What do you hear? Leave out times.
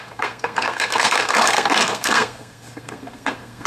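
Plastic toy links and pieces on a baby's activity jumper clicking and rattling as they are handled, in two spells of rapid clatter.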